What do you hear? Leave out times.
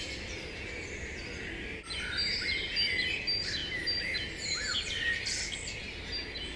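Many small songbirds chirping and singing together over a faint steady hiss.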